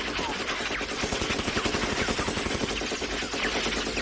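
Automatic machine-gun fire in one continuous rapid stream, with the shots sharpest and closest together from about a second in to about three seconds in.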